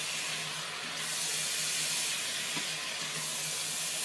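Shrimp, minced pork and sator beans in shrimp paste sizzling steadily in a hot wok as they stir-fry, with a steady low hum underneath.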